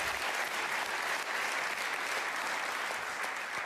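Studio audience applauding, a dense steady clapping that begins to die down near the end.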